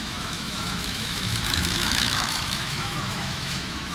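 Track bicycles passing close by on a concrete velodrome: a swelling whoosh of tyres that peaks about two seconds in, over a low murmur in the hall.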